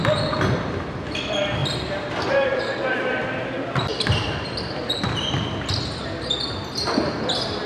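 Basketball bouncing on a hardwood gym floor about once a second during live play, with many short, high sneaker squeaks on the court.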